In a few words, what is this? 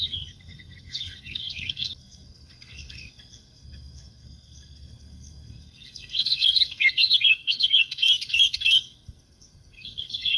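bulbul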